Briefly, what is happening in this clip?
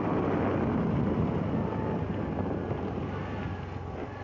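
A road vehicle's engine running while moving.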